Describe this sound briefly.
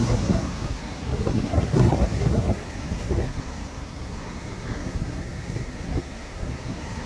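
Sea waves breaking and washing up a sand beach, a steady rushing surf.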